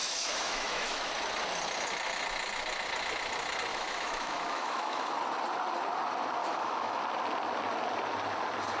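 A car driving along a cobbled street, the rumble of its tyres on the stones growing louder over the second half as it comes past.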